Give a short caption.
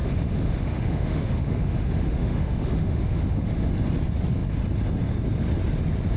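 BMW G 310 R's single-cylinder engine running under way.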